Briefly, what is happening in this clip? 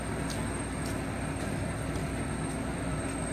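Fire engine running at a fire scene: a steady engine drone with a constant low hum under a noisy hiss, with a few faint clicks.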